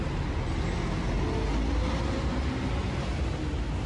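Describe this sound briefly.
City street traffic.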